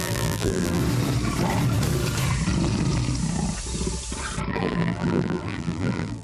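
Lions and tigers roaring and snarling, several overlapping, loud and unbroken, dropping away near the end.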